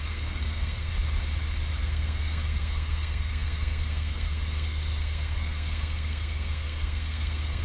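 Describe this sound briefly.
Small boat under way: a steady low hum from its motor carried through the hull.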